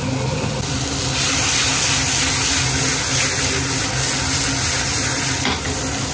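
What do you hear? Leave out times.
Fish frying in a pan, sizzling steadily as it is cooked until crisp.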